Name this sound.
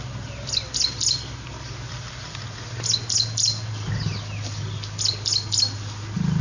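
lion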